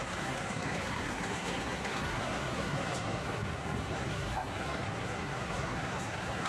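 Street traffic: the engines of old cars running and passing close by, a steady, loud rumble and noise. A short pitched sound comes in near the end.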